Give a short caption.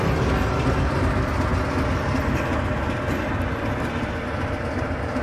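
Diesel locomotive 667-001-4 passing slowly along the line.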